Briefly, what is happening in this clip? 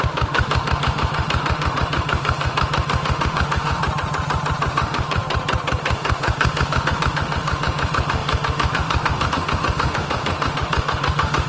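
Two-wheel walking tractor's single-cylinder diesel engine running steadily under load as it pulls a plow through dry field soil, with an even, rapid chugging beat.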